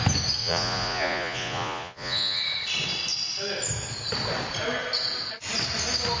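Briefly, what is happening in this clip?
Live sound of an indoor basketball game: the ball bouncing on the hardwood floor and players calling out, echoing in a large gym.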